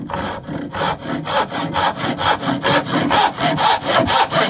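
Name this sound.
hand saw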